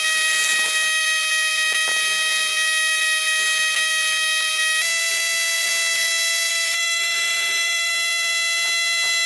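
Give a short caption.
Small electric motor running with a steady high-pitched whine.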